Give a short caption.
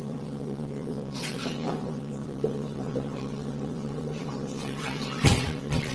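Aquarium air pump humming steadily as it drives a sponge filter.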